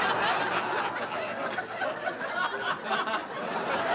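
Studio audience laughing, the laughter ebbing and swelling again, with a couple of light clinks from the table.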